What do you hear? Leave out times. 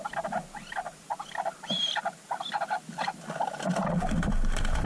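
Chukar partridges giving short, repeated clucking calls close to the microphone.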